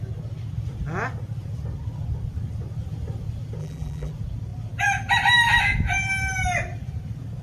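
A rooster crowing once, a call of about two seconds that rises and then falls, starting about five seconds in, over a steady low rumble.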